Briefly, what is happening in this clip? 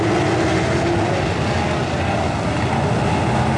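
A field of sprint cars' V8 engines racing together on a dirt oval. Several engines are heard at once, their pitch rising and falling as they accelerate out of the turns and pass.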